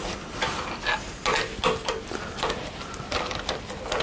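Scattered sharp metal clicks and knocks from the lathe's chuck being worked with its red-handled chuck key, the two loudest about one and a half seconds in.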